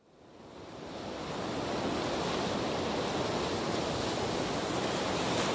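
Sea waves and wind on the microphone, a steady rushing that fades in from silence over the first couple of seconds. Near the end a steady low hum joins in.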